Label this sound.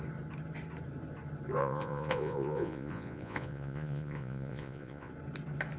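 dog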